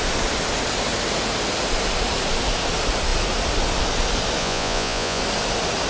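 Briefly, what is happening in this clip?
Creek waterfall rushing in a steady, even hiss of falling water.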